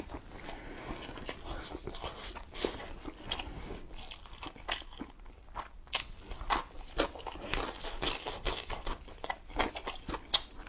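Close-up eating sounds: a person biting and chewing braised meat torn from a shoulder-blade bone (扇子骨), with many short sharp clicks.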